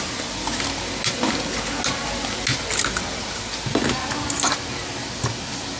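Sharp plastic clicks as a desktop RAM module is unlatched and pulled from its motherboard memory slot. There are about seven separate clicks over several seconds, two of them louder than the rest.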